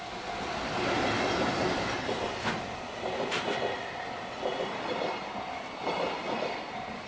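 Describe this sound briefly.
Freight train of container wagons, hauled by a JR Freight EF210 electric locomotive, passing close by, its wheels clacking in a steady rhythm over the rail joints.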